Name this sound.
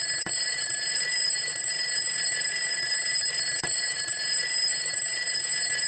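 alarm clock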